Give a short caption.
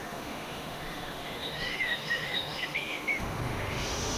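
Several small birds singing and chirping, many short high calls and trills over outdoor background noise.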